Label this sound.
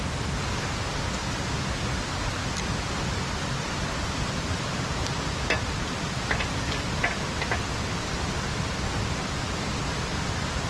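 campfire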